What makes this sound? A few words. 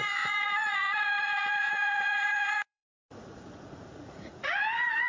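howl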